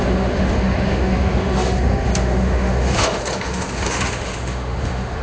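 Kubota compact tractor's diesel engine running steadily under load while its rear bush hog (rotary cutter) chops brush, with several sharp cracks and snaps of branches between about one and a half and three and a half seconds in. The loudest snap comes near the end of that run, and the sound eases a little after it.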